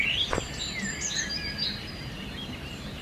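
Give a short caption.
Birds chirping in short, twittering calls over a quiet background.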